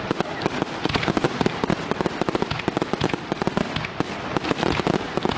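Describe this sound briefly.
Professional display fireworks: a dense barrage of aerial shells launching and bursting, heard as rapid overlapping bangs and crackles that thin out briefly a few times.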